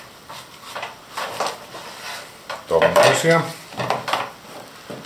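Chef's knife slicing a courgette lengthwise into long strips on a wooden cutting board: scattered light taps and clicks of the blade against the board, with a louder clatter a little after two and a half seconds in as the knife is set down.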